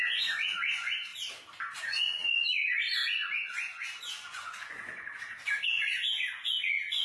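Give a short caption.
White-rumped shama (murai batu) singing: a long run of quick, varied whistled and chattering phrases mixed with sharp clicks, broken by a few short pauses.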